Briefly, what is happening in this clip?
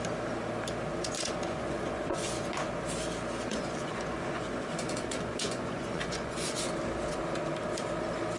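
Plastic display bezel of an HP Envy 15 laptop being handled and pressed onto the screen lid.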